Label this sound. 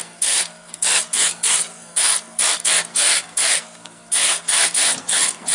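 aerosol spray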